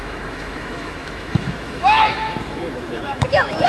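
Live sound from a soccer match: players shouting on the pitch, one shout about halfway and more near the end. Between them come a dull thud and a sharp knock, over a low steady rumble.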